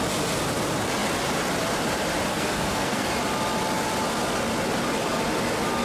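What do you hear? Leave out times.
Swollen, muddy flood creek rushing under a road bridge: a loud, steady rush of water, with a heavy machine's engine running beneath it.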